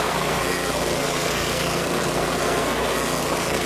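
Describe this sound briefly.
Power King stump grinder running steadily, its engine holding a constant pitch under a dense, rough mechanical noise.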